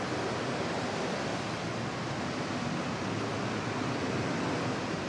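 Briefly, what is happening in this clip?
Steady, even wash of city traffic noise, with no single vehicle standing out.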